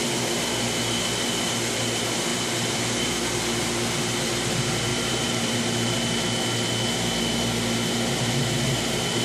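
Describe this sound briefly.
Aquarium equipment running: a steady mechanical whir with a low hum and a thin, high whine, unchanging throughout.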